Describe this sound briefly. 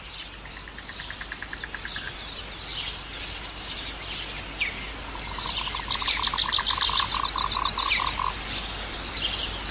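Wildlife soundscape of animal calls.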